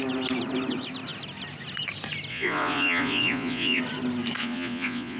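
Francolin chicks peeping, a fast stream of small high calls, with a few louder short falling notes about halfway through and several sharp clicks. A low drawn-out tone runs underneath.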